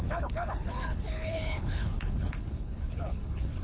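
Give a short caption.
Steady wind rumble on the microphone.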